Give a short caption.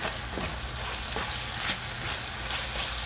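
Minced chicken and onion sizzling in olive oil in a stainless steel frying pan as a wooden spoon stirs it.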